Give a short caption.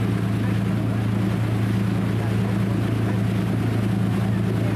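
A cruise boat's engine drones steadily with a low hum, over the rush of water and wind.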